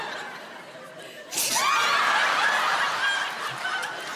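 Audience laughing: the laughter dies down, then a fresh, louder burst of laughter breaks out about one and a half seconds in and carries on.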